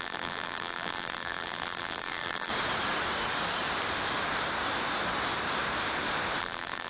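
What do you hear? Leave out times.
Roosters crowing several times in the distance over a steady high-pitched insect chorus.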